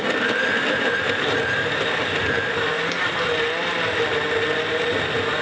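Taurus Supreme Mix countertop blender running steadily at speed, puréeing chopped tomatoes, cucumber and peppers into gazpacho. The motor stops abruptly near the end.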